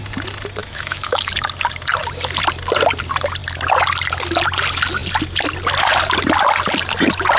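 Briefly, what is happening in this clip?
Water splashing and dribbling as hands rinse and handle a large fish in shallow pond water.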